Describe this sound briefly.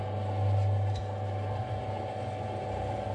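Metal lathe running slowly with a steady motor hum while a machine reamer in the tailstock chuck is fed into the bore of an off-centre block, finishing a 5/8-inch hole.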